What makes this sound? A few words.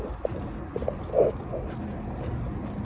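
footsteps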